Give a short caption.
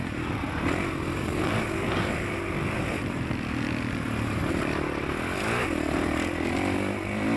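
Motocross dirt bike engine running hard, its pitch rising and falling again and again as the throttle is worked through the gears.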